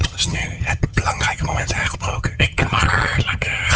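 A person whispering, breathy and broken up every fraction of a second.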